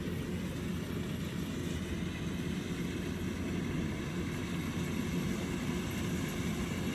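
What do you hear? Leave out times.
Kubota combine harvester's diesel engine running steadily while harvesting rice.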